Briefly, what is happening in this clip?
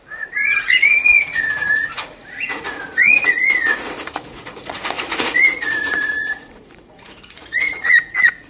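Pet cockatiels whistling.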